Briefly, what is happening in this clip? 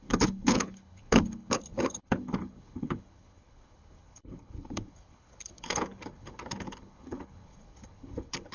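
Hands-on work on a metal cab frame: irregular knocks, clunks and clatter as parts and a panel are handled and set against the frame, with rustling in between.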